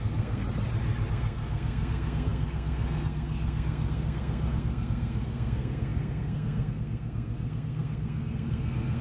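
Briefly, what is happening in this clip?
Ford Ranger's swapped-in 5.0-litre V8 idling steadily, with a low, even firing pulse.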